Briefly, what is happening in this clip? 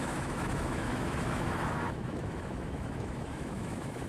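Supercharged V8 in a Chevy Vega running on the road, mixed with wind and road noise.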